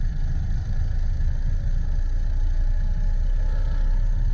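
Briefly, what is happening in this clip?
80cc racing kart engine running hard, its pitch wavering up and down, over a heavy low rumble.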